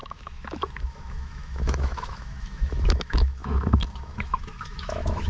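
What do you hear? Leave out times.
Water gurgling and bubbling under water, with a constant uneven low rumble and many scattered clicks.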